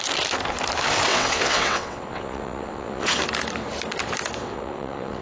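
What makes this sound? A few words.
snack packet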